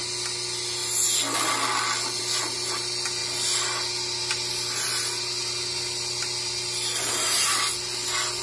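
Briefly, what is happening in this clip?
Electric wood lathe running with a steady motor hum while a turning tool cuts into the spinning wood in repeated rough, scraping bursts.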